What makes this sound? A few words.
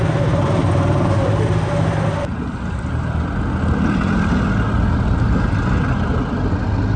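car engine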